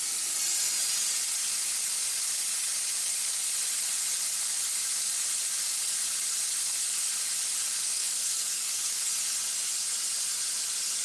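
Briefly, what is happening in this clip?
Steady hiss of carbon dioxide and foam forcing out from under the partly lifted crown cap of a gushing homebrew milk stout bottle. The beer is badly over-carbonated, which the brewer suspects is caused by an infection.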